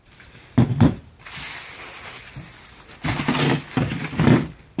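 Handling noise from unpacking: the hard plastic fog light housings knocked onto a table and plastic wrapping crinkling. Two sharp knocks about half a second in, rustling after, and another knock about four seconds in.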